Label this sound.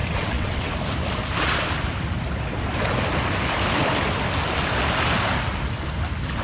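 waves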